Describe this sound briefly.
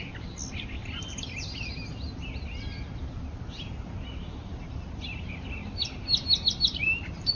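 Backyard songbirds singing, among them eastern towhees.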